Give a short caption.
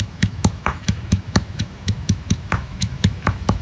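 Hand-held stone pounding garlic, ginger and turmeric on a stone boulder.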